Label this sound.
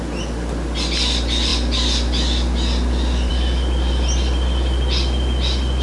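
bird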